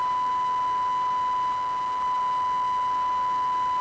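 Steady line-up test tone on a news agency's broadcast audio circuit: one unbroken high pitch with faint overtones over a light hiss, filling the gap between repeats of the spoken circuit ident.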